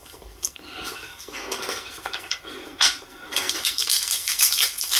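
Trading cards handled on a table, then a foil Pokémon booster pack wrapper crinkling and being opened from about three and a half seconds in, with a single sharp click shortly before.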